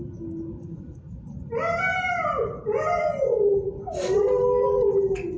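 Pit bull–type dog whining in drawn-out cries that rise and fall in pitch. One falling whine comes at the start, then after a pause of about a second a run of four or five more, the last one longer. A sharp click is heard about three-quarters of the way through.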